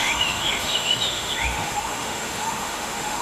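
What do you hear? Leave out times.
Birds calling in a forest soundscape.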